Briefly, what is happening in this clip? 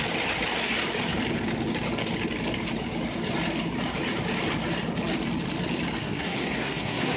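Sleet and ice pellets hitting the windshield and cab of a moving vehicle, loud, a dense rattling hiss over the steady engine and road noise inside the cab.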